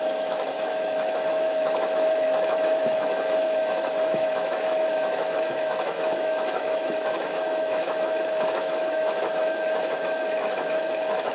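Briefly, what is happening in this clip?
Power hacksaw starting up and running under coolant, its drive making a steady loud hum with a clear tone.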